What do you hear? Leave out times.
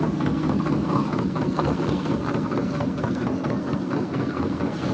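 A narrowboat's Lister diesel engine running under way, a steady rapid thumping beat as the boat passes close by.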